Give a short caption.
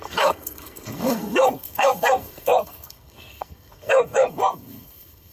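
A dog barking in short runs of quick barks with pauses between.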